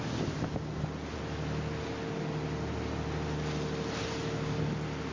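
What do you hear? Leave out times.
A boat's engine running steadily at cruising speed, a low drone that swells and fades in a slow rhythm, with wind gusting on the microphone and water rushing past the hull.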